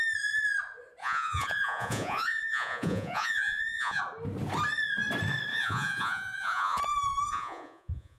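High-pitched human screaming: a string of long shrieks with short breaks between them, the pitch wavering and sliding up and down.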